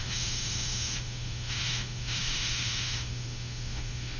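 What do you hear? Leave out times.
Compressed air hissing out of a leaking threaded fitting on the lid of a paint pressure tank held at about 45 psi.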